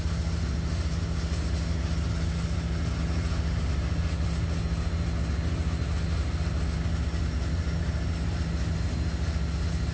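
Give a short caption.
High-speed passenger ferry's engines running steadily at cruising speed: a loud, even low drone that does not change.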